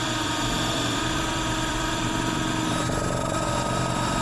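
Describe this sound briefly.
Cordless drill running steadily while boring a drainage hole down through a rock-shaped bonsai pot.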